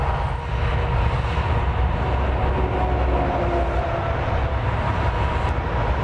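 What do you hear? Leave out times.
Airbus A380's four jet engines on final approach: a steady roar with a high whine held on two tones, under a gusty low rumble of crosswind buffeting the microphone.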